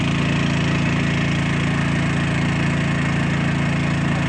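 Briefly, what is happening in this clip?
A wooden boat's motor running steadily under way.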